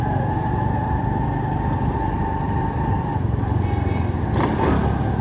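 Honda CD70 motorcycle's small single-cylinder four-stroke engine running steadily under way in street traffic, with a steady whine that fades out about three and a half seconds in and a short sharper sound near the end.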